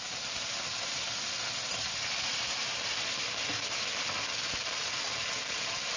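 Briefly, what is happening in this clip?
Tofu strips and green beans stir-frying in a stainless steel wok: a steady sizzle of hot oil with the irregular scrape and clack of a spatula against the pan as the food is turned.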